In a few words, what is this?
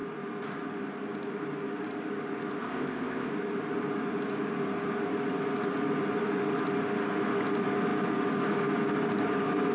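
machine hum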